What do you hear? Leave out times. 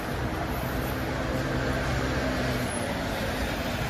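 Steady road traffic on a city street.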